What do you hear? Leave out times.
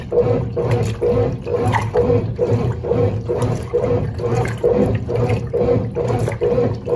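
Brastemp Baby Mondial 4 kg top-load washing machine agitating a load. Its Dual Action agitator swishes the water and clothes back and forth in a fast, even rhythm, over the steady hum of the motor. This is the wash stage, with the load rolling over well.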